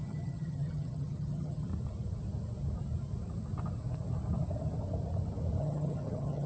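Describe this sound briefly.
Steady low outdoor rumble.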